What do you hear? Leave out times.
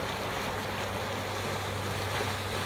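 Steam venting from a volcanic fumarole: a steady rushing hiss that starts and stops abruptly.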